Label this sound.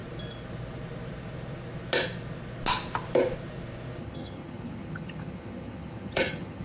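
pulse arc welder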